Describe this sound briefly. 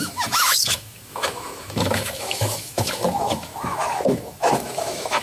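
A small boat being rowed with a wooden oar: the oar splashes in the water, and the oar knocks and squeaks in its oarlock.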